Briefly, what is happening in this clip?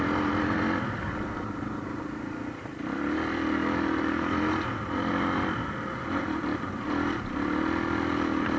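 Motorcycle engine running on a dirt trail ride, its note dropping away and coming back several times as the throttle is closed and opened, with rattling and clatter from the rough ground.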